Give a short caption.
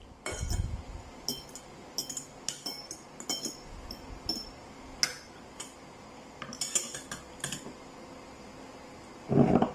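Metal spoon and fork clinking and scraping against ceramic bowls, in scattered light strikes.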